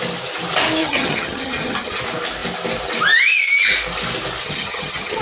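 Tap water pouring steadily into a plastic basin of toy trucks, with a short high-pitched squeal a little past three seconds in.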